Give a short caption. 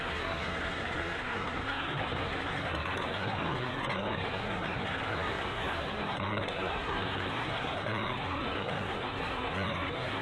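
Loud, steady rushing noise from an RC plane in flight, picked up onboard, unchanging throughout, with a faint whine running through it.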